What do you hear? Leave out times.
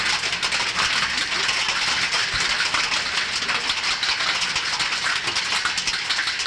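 Heavy hail falling with rain: a loud, dense clatter of countless hailstones striking, over a steady hiss of rain.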